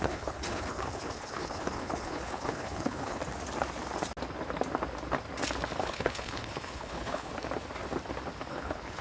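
Heavy rain falling steadily: a dense, even patter of drops.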